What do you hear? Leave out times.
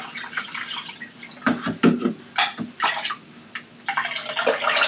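Water poured from a plastic cup over a cat standing in a tub of water: two long pours, with a few splashes and drips between them.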